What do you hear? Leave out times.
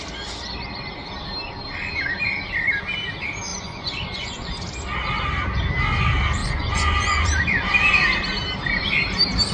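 Songbirds singing in the morning: short, varied phrases and chirps, several overlapping.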